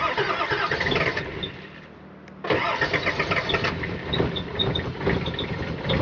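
Nissan GQ Patrol's TD42 six-cylinder diesel starting from cold in freezing weather: it catches abruptly about two and a half seconds in, after a short lull, and keeps running at idle.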